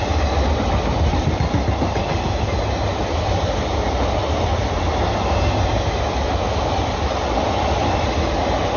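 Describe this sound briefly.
A long rake of converted ICF auto-carrier (NMG) coaches passing at speed: a steady rush and rumble of wheels on rail with clatter over the joints.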